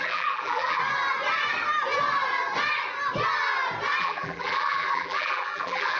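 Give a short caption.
Many young children shouting excitedly all at once in a classroom, a loud, unbroken din of overlapping voices.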